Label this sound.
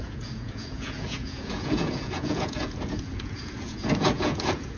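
car parts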